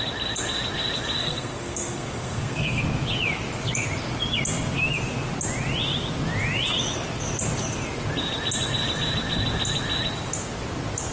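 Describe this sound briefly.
Songbirds singing.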